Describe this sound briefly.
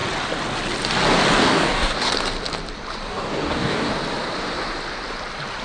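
Shallow water running over pebbles in a shingle channel: a steady rushing that swells and eases a few times.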